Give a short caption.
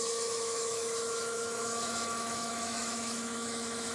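Combine harvester running while picking up windrowed crop.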